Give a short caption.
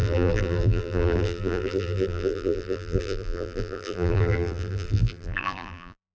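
Muffled water sound through an action camera's waterproof housing, at and below the sea surface.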